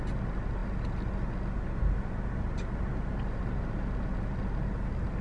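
Steady low hum of a car's idling engine heard from inside the cabin, with a soft bump about one and a half seconds in.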